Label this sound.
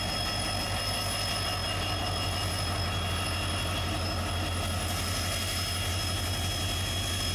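diesel locomotive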